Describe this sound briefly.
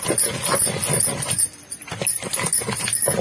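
A stone roller rolled back and forth over a flat grinding stone (sil-batta), knocking and scraping as it crushes tomatoes and coriander into wet chutney.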